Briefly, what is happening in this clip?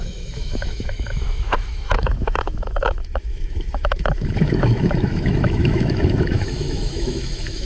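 Underwater scuba regulator breathing: a hiss on each inhale alternating with bursts of rumbling exhaust bubbles, over several breaths. Scattered sharp clicks and crackles run throughout.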